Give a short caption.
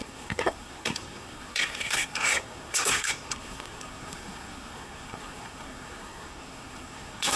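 A series of irregular sharp knocks and clacks of hard objects striking each other, some with a short ring.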